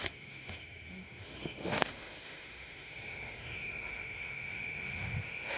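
A steady high trill of night insects, which grows stronger about halfway through. Over it come rustling and a few sharp knocks as the phone is pushed through leaves and grass, the loudest knock about one and a half seconds in.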